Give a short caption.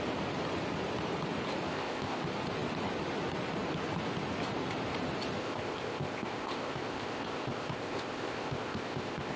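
Steady rush of flowing water, with scattered sharp knocks from a pestle pounding in a mortar.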